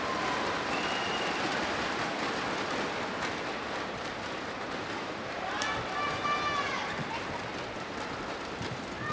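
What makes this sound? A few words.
badminton game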